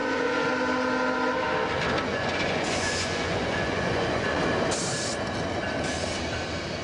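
VIA Rail passenger train passing: the locomotive's horn sounds a steady multi-note chord that stops about one and a half seconds in, over the rumble and clickety-clack of the stainless-steel coaches' wheels on the rails. A few short hissing bursts follow, and the rumble fades as the last coach goes by.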